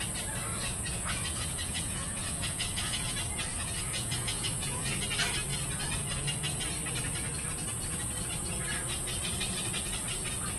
大安森林公園, 大安區 Taipei City - Bird sounds
Next to the ecological pool, Bird sounds, Voice traffic environment
Zoom H2n MS+XY+Sptial audio
Taipei City, Taiwan, 17 August 2016